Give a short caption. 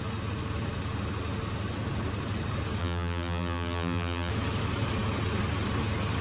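Tractor-driven multicrop thresher running steadily while threshing soybean plants: a constant low hum from the drive under an even rushing hiss from the threshing drum and fan.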